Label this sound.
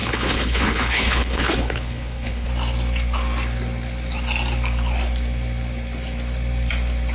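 frost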